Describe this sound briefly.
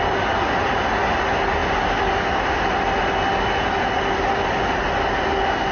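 Twin-engined widebody jet airliner's engines running at idle as it taxis in to the gate: a steady rush of noise with a constant whine and hum.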